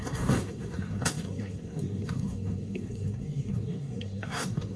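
Chewing a mouthful of vegetable ramen noodles close to the microphone: soft, wet mouth sounds with a sharper click about a second in, over a faint steady hum.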